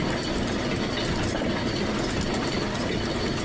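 Steady mechanical clatter from machinery running in a machine shop, with many small irregular clicks and a few sharper knocks.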